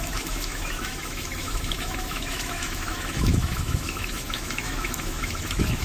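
Chicken and potato curry simmering and bubbling in an aluminium pot over a wood fire, a steady liquid hiss, with two louder low thumps, one past the middle and one near the end.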